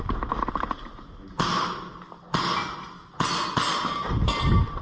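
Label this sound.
gunshot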